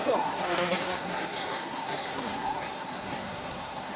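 Buzzing of flying insects' wings, a steady hum that swells slightly in the first second.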